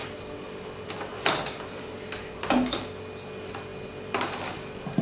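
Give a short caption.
Irregular clicks and crackles of a plastic soda bottle being handled, with its screw cap being twisted open.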